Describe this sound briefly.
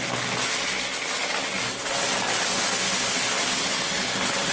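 Dyson ball upright vacuum cleaner running with a steady motor whine, sucking up a pile of small crunchy debris that rattles up through the cleaner head in repeated surges.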